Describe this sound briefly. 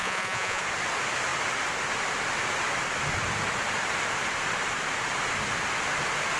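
Heavy rain pouring down steadily, a dense even hiss with no let-up.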